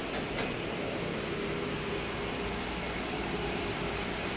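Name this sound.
ship engine room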